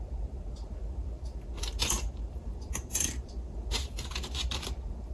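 Small plastic pieces of a Hello Kitty bakery playset clicking and tapping as they are handled and set down. There is a sharp tap about two seconds in, then a quick cluster of clicks a couple of seconds later, over a steady low hum.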